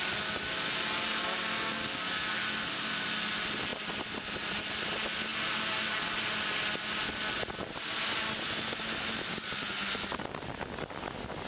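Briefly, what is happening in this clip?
Small multicopter camera drone's electric motors and propellers running, a steady buzzing hum whose pitch wavers slightly as it flies.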